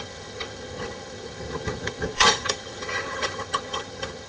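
Small clicks and taps from handling watercolour paint tubes and pans while pouring paint into pans, with one sharp, much louder click about halfway through.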